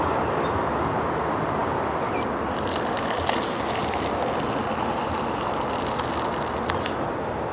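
Steady outdoor background noise, with light taps and crinkles as a paper cup and packets are handled, and hot water poured from a kettle into the paper cup about three and a half seconds in.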